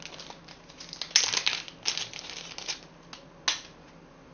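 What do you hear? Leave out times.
Small clear plastic bag crinkling as it is handled and opened: faint rustles in short bursts.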